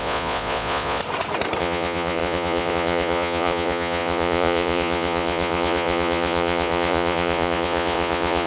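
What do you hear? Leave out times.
Vintage Triumph Model H air-cooled single-cylinder motorcycle engine running steadily with rapid, even firing pulses.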